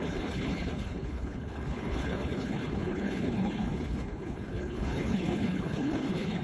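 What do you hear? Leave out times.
Passenger train coaches rolling past a platform: steady rumble of steel wheels on the rails.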